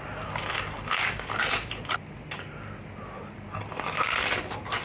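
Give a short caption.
Close-miked crunching and chewing of crispy deep-fried pork belly (bagnet), eaten in bites: sharp crunches come in irregular clusters with quieter chewing between them.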